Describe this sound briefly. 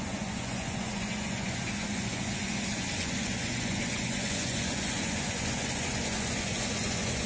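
Komatsu D155A crawler bulldozer's diesel engine running steadily as the machine works.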